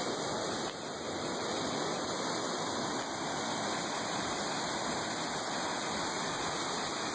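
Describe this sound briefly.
Waterfall pouring into a rock pool.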